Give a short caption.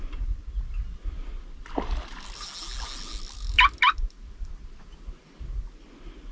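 Wind buffeting the microphone in gusts, a low rumble that comes and goes.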